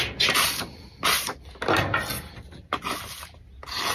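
Dull kitchen knife pushed against the edge of a hand-held sheet of paper in about six short papery scrapes, the loudest about two seconds in, beginning with a sharp click. The blade is dull, so it catches and scrapes the paper.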